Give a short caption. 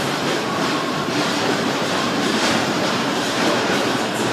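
Car assembly line machinery running: a steady industrial din with scattered clanks and clicks.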